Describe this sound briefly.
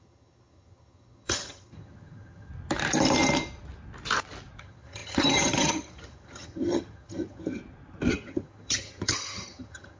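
A series of sharp clicks, knocks and clinks, with two louder clattering moments.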